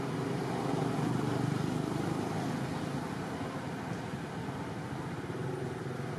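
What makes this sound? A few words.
road traffic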